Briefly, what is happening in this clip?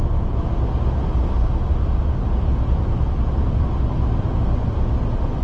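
Steady road and engine noise of a car at highway speed, heard from inside the cabin, an even rumble strongest in the low end.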